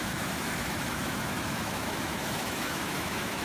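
Ocean waves breaking in shallow surf, a steady rushing noise of white water.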